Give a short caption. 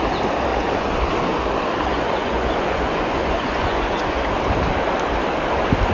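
Steady rush of river water flowing past rocks.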